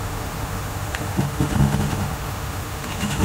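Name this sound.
scratchcard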